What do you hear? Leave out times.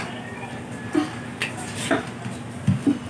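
Scattered light clicks and taps of a fork and plastic food containers against plates as food is served, about six in all.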